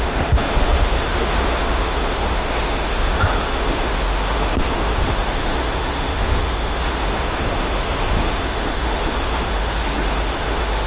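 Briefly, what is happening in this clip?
Steady rush of flowing river water, with a few faint knocks scattered through it.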